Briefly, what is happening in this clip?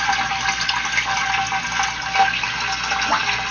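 Aquarium water circulating from a tank filter: a steady trickling, splashing rush with many small plinks of droplets.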